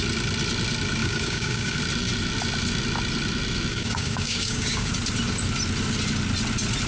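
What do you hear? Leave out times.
Farm tractor engines running as they work hay machinery, a steady low rumble with scattered clicks and rattles from the rake and baler.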